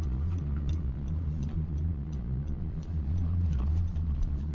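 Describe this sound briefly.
Inside the cabin of a Honda N-VAN kei van, its 660 cc three-cylinder engine running at low revs under way, with a steady low rumble of engine and road noise.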